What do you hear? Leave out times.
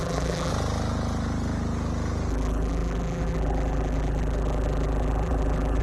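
HT08 mini excavator's engine running steadily, with a higher whine that comes and goes several times as the machine works.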